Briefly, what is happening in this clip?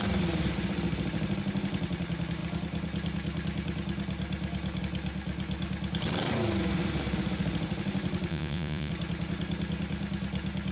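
Honda CB72 Type 1 parallel-twin engine idling with a steady, even beat.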